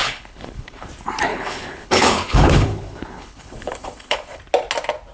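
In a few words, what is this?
battery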